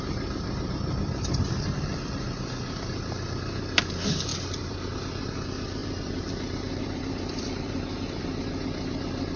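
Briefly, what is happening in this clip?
Car engine running at low revs, heard from inside the cabin: a steady low hum, with a few short clicks now and then.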